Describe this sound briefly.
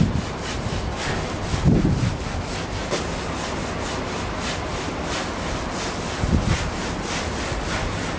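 A cloth rubbing over a balcony partition panel in repeated wiping strokes, with a few dull thumps now and then.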